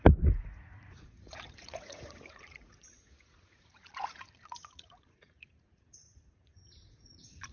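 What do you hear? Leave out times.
A kayak on the water, heard through a camera mounted on it.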